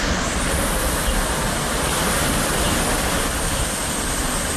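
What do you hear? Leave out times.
Steady rush of waterfall water, with a constant high-pitched insect drone over it.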